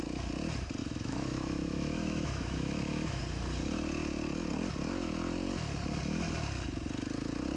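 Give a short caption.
ATV engine running steadily while riding a trail, with frequent short knocks and rattles from the machine going over rough ground.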